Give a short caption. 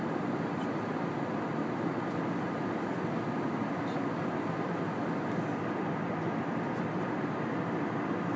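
Steady jet airliner cabin noise heard from a window seat beside the wing: the turbofan engines running and air rushing past the fuselage, with faint steady whines over the even rush.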